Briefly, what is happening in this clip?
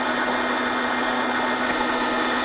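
Bridgeport milling machine's spindle running at a steady hum while drilling out a broken heat-shield screw in a steel motorcycle exhaust pipe.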